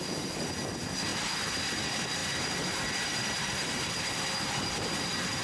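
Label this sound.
jet engine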